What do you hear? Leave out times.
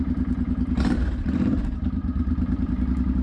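Suzuki Boulevard M800's V-twin idling just after being started.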